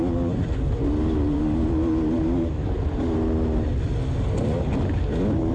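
Sherco 300 SE-R two-stroke dirt bike engine heard from on board while riding a motocross track, its pitch climbing and dropping several times as the rider works the throttle and gears. A heavy low rumble of wind on the microphone runs under it.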